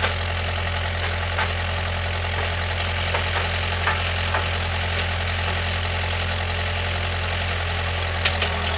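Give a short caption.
Old skid steer's engine running, its note shifting several times as the throttle changes.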